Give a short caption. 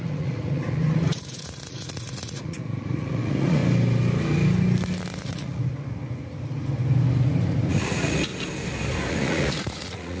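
Electric arc welding in short bursts that start and stop, as iron scrollwork and studs are tack-welded onto a steel frame.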